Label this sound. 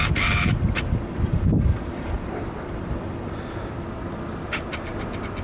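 wind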